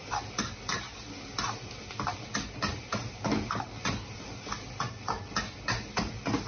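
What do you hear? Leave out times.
Fried rice being stir-fried in a wok: a metal spatula scraping and knocking against the pan in quick, repeated strokes over a steady sizzle.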